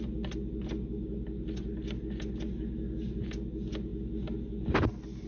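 Light, irregular clicking at the ignition as the key is turned to crank a 2008 Cadillac DTS with a no-crank fault, over a steady low hum. A louder double knock comes about four and a half seconds in. No starter motor or engine is heard.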